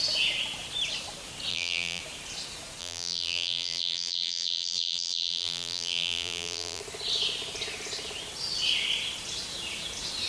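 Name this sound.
birds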